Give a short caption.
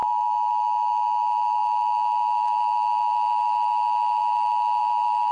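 Emergency Alert System tones, loud.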